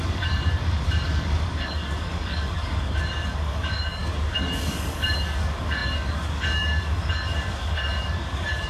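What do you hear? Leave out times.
Union Pacific diesel locomotives rumbling steadily as a train moves through the yard.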